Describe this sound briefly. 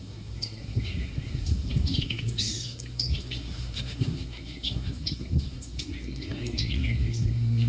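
Songbirds chirping and calling.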